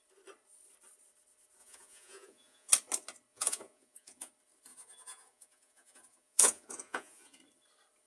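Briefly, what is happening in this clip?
Scraping and rubbing on laser-printer fuser parts as old toner is cleaned off, coming in short spells.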